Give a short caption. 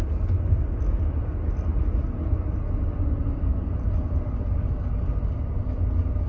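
Mercedes-Benz W124 220CE coupe's 2.2-litre four-cylinder petrol engine and road noise while driving: a steady low rumble with the engine note rising and falling gently.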